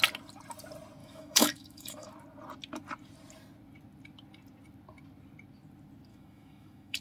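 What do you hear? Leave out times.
Water splashing and dripping in a shallow tub as a hand scoops and releases small fish.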